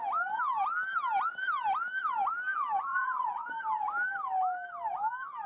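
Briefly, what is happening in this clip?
Two police car sirens sounding at once.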